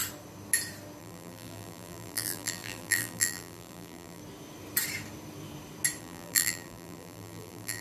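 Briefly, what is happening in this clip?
A metal spoon clinking against a small ceramic bowl while scooping a chopped herb topping: a string of sharp, irregular clinks.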